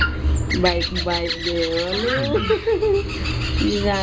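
Parrots squawking and calling, mixed with people's voices.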